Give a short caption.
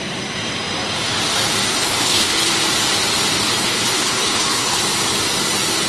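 Cable stranding machine running, its rotating cages twisting copper wires into a power-cable conductor: a loud, steady mechanical noise with a strong hiss.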